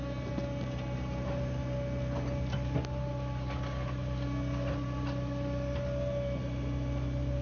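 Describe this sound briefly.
JCB digger's diesel engine running steadily at a constant speed.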